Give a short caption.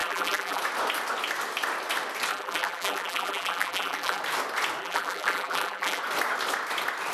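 Audience applauding steadily, a dense, even clapping without breaks.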